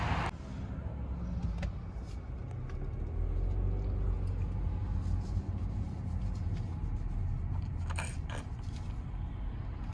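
Low, steady road and engine rumble inside a car's cabin while driving, with a few faint clicks about one and a half seconds in and again near the end. Under half a second in, a hiss of outdoor noise cuts off abruptly.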